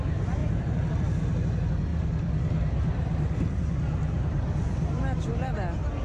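Harley-Davidson V-twin engine running with a steady low rumble at low revs as the bike is ridden slowly.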